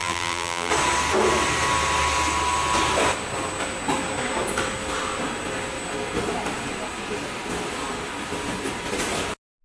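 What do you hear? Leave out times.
Large-format 3D printer running.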